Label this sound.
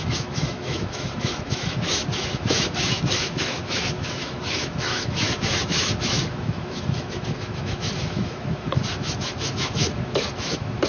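sanding block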